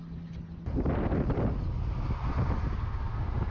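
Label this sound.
wind noise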